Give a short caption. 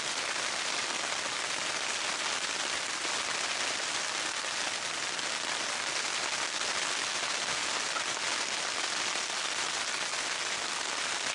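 Steady rain falling, an even hiss with small scattered drop ticks.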